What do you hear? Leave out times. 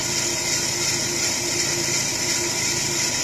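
Bandsaw motor and blade running steadily with a constant hum and high hiss.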